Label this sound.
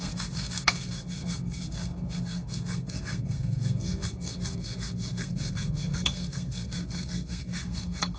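sandpaper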